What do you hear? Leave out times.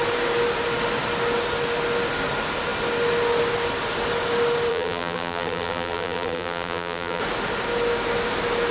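Renfe class 112 high-speed train moving slowly past at low speed: a steady hum of its electric traction and cooling fans, carrying a few steady tones, with no rise or fall in pitch.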